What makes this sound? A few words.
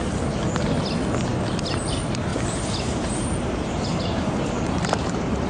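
footsteps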